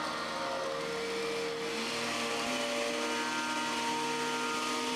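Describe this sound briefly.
Electric mixer grinder running at speed, wet-grinding onion, green peas, yogurt, spices and water into a smooth paste.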